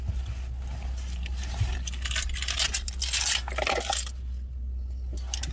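Small metal objects jingling and clicking as they are handled, in a cluster about two seconds in that ends with one sharp click near four seconds in.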